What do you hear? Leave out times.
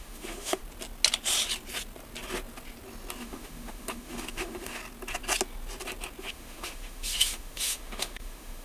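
Kinetic sand being pressed, crumbled and scraped off plastic sand molds by hand: a continuous run of soft crunching and scraping rustles, with an occasional sharp tick.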